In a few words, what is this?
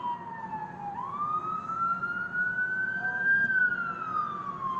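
siren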